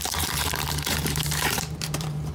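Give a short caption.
Foil wrapper of a hockey card pack crinkling and tearing as it is pulled open by hand.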